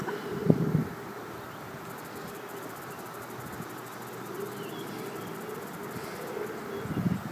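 A flying insect buzzing steadily with a slightly wavering pitch, with low rumbling gusts of wind on the microphone about a second in and again near the end.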